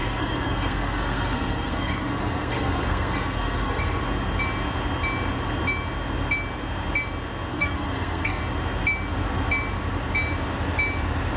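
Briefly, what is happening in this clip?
Diesel-electric freight locomotives led by an EMD GP40-2 rumbling as they move slowly past.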